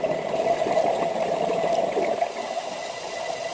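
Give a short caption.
Scuba regulator exhalation heard underwater.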